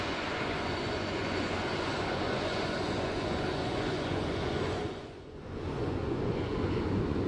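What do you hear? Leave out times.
Jet airliner on landing approach.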